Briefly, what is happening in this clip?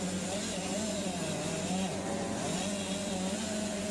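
Gas chainsaw running at full throttle, cutting through a large tree trunk; the engine pitch wavers and dips several times as the chain bogs down in the cut.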